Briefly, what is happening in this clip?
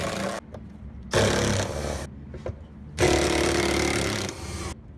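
Cordless ratchet running in four short bursts, the third and longest with a steady whine, as it undoes the bolts of a driveshaft centre support bracket.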